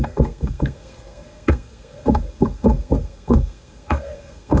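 Cotton swab (Q-tip) dabbing dots of acrylic paint onto a stretched canvas: a run of short, soft taps at an uneven pace, a few per second.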